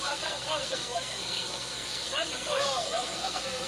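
Diesel engines of a tractor and a wheeled excavator running steadily, with short bursts of voices calling now and then over the hum.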